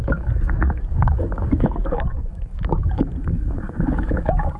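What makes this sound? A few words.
water splashing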